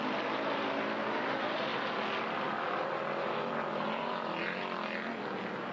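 Several pure stock race car engines running at racing speed on a dirt oval, a steady drone of overlapping engine notes.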